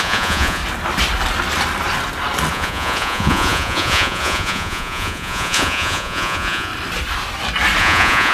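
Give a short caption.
Wooden screed board dragged across wet concrete in a countertop form to level it.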